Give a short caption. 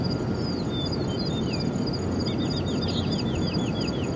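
Outdoor dawn ambience: insects trilling in a steady, high, pulsing drone.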